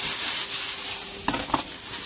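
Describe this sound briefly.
Colour sorter machine running with a steady hum, with scattered irregular knocks and rattles.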